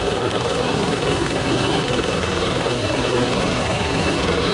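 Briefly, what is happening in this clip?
Munitions lift truck's engine running steadily while it raises a weapon to the aircraft's wing pylon, its pitch shifting in steps a few times.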